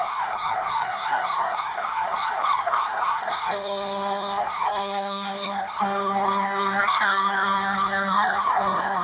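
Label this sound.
fire engine siren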